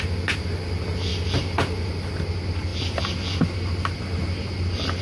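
A handful of sharp plastic knocks and clatters as a yellow bucket of vacuumed honey bees and its screened lid are handled, the loudest twice in the first two seconds and once about three and a half seconds in, over a steady low hum.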